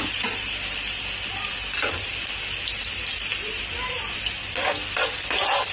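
Sliced onions and whole dried red chillies sizzling in very hot oil in a frying pan, frying until the onions take colour for a tempering. A few short knocks and scrapes from stirring in the pan sound over the steady sizzle.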